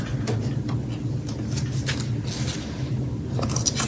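Soft, faint clicks and light swishes of football trading cards being handled and flipped through by hand, over a low steady hum.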